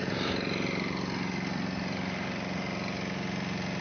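An engine idling steadily, an even low hum that holds one pitch without change.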